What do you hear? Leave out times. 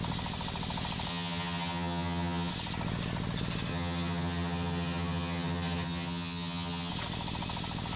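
Engine-driven table circular saw running steadily while ripping young coconut wood lengthwise into beams, with the engine's low hum under the saw.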